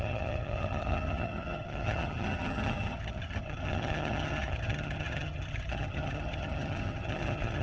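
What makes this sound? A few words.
car engine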